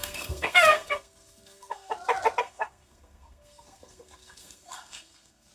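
Free-range chickens, hens and a rooster, clucking and squawking as they come out of their opened coop. There is a loud squawk about a second in and a quick run of clucks around two to three seconds in.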